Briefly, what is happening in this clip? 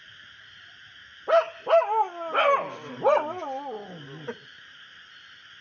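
A dog barking: single barks.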